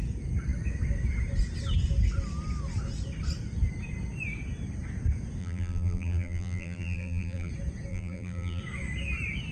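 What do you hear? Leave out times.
Many birds chirping and calling in a continuous chorus of short notes and occasional down-slurred whistles, over a steady high-pitched insect drone and a low background rumble.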